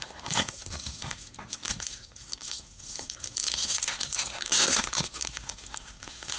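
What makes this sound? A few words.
card pack wrapper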